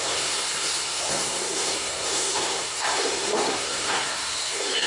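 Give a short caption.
Food sizzling in a pan on a lit gas burner, a steady frying hiss.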